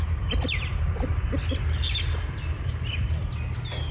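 Chickens clucking softly as they forage, with short low clucks and high chirps that fall in pitch, over a steady low rumble.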